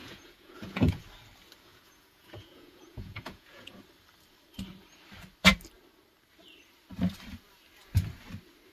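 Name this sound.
footsteps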